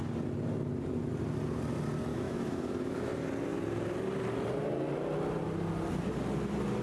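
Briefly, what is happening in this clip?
Level crossing bell ringing fast and steadily over the rumble of a Metro suburban electric train passing.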